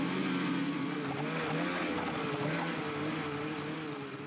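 Ski-Doo snowmobile engine running under throttle, its pitch wavering slightly, then fading out near the end.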